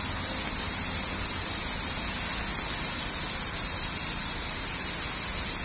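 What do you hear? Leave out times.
Steady outdoor background noise.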